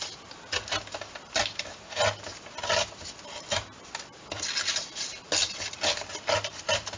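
Folded paper pages torn against the edge of a steel ruler in a series of short rips, leaving a rough, jagged torn edge.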